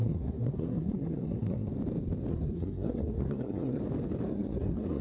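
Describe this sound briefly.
Wind buffeting a camera microphone at sea: a loud, steady low rumble with no breaks.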